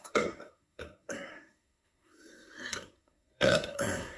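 A man burping several times in a row, the loudest and longest burp near four seconds in.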